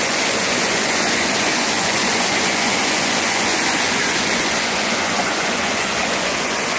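Small mountain stream rushing over rocks and little cascades, a steady, even sound of running water.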